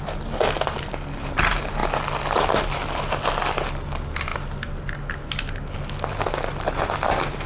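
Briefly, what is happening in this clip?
Plastic bubble wrap crinkling and crackling as a taped parcel is handled and torn open, with irregular sharp crackles throughout.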